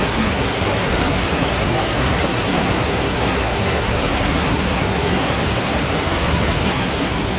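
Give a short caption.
Steady rush of a cascading waterfall and white-water creek below a suspension bridge.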